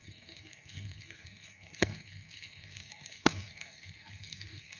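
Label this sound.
whisk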